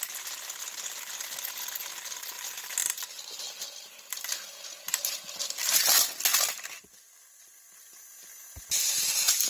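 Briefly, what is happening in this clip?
Battery-powered Thomas & Friends toy train motors whirring, with their gears rattling, as the engines run on plastic track.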